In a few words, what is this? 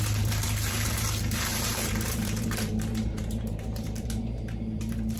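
plastic bag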